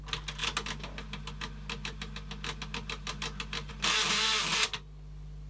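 Teac CX210 cassette deck's tape transport fast-forwarding with rapid, even clicking, about eight clicks a second, from a worn plastic gear with too much play. About three and a half seconds in there is a short loud rush of noise, then the clicking stops, leaving a low hum and two clicks near the end.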